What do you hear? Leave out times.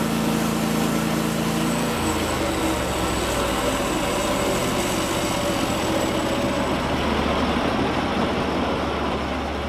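Gasoline engine of a Norwood LumberMate LM29 portable band sawmill running steadily while the mill head is pushed along a log, sawing lumber.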